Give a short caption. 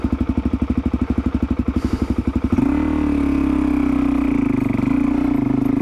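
Dirt bike engine running with an even, rapid firing beat.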